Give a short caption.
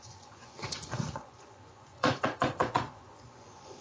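Plastic snuffer bottle knocking against a plastic gold pan.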